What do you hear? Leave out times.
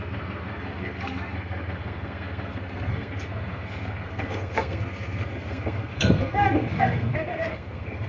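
Diesel tractor engines, a Mahindra 475 DI XP Plus and a John Deere 5045, running steadily up close.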